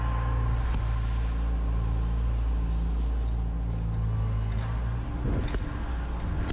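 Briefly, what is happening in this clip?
Concrete pump truck's engine running steadily, its pitch stepping up and down as it pumps against a plugged hose line.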